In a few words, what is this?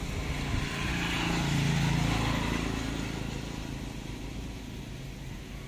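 vehicle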